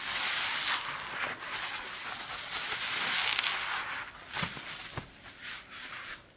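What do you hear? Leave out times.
A sponge loaded with thick dish-soap and Fabuloso lather being squeezed and worked: swells of wet, squishing hiss.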